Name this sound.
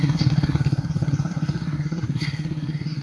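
engine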